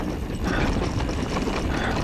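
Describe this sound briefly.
Mountain bike riding fast down a dirt and stone trail: tyres rumbling over the ground, wind buffeting the microphone, and irregular knocks and rattles from the bike over bumps.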